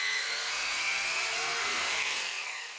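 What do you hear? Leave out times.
Bosch power drill boring a long bit down into a concrete wall footing, its whine wavering in pitch as the load changes.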